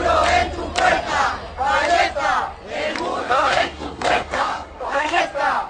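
Crowd of protesters chanting a slogan together, the shouted phrases coming in rhythmic bursts about once a second.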